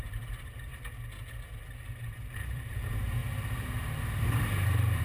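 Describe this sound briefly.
The 1835 cc air-cooled VW flat-four engine of a sand rail running at low speed and idle.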